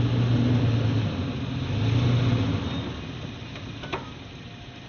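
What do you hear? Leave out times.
4x4 truck's engine running under load as it climbs onto MAXTRAX recovery boards in sand.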